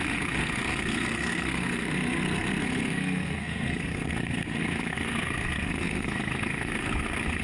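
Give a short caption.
Racing lawn mower's Briggs & Stratton Vanguard engine running hard, heard close up from on board.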